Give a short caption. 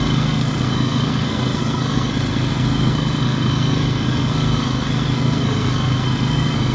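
An engine running steadily at constant speed: an unbroken, even drone with a strong low hum and a few fixed higher tones.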